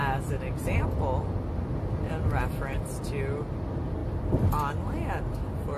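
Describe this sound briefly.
A woman talking inside a moving car, over the steady low rumble of road noise in the cabin.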